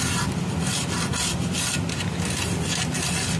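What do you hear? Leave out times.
A marking tool scratching along the edge of a metal template laid on an aluminium window profile, tracing the outline of the lock slot in many short, irregular strokes over a steady low hum.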